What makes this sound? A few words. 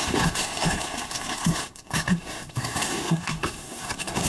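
plastic bag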